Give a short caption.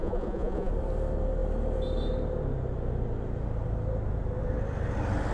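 Honda ADV150 scooter's single-cylinder engine accelerating.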